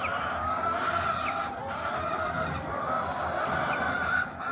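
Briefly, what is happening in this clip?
A flock of caged laying hens clucking together in a continuous, dense chorus, with a few faint clicks scattered through it.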